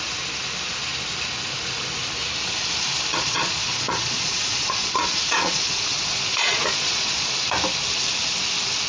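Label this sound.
frying food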